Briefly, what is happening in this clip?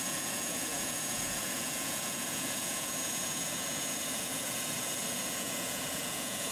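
Taurus model gas turbine of a large-scale radio-controlled Mil Mi-24 helicopter running, a steady high whine over a broad rush.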